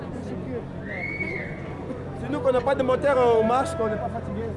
Rue Gambetta, Saint-Étienne, France - St-Etienne (42000)
St-Etienne (42000)
Manifestation des "Gilets Jaunes"
quelques slogans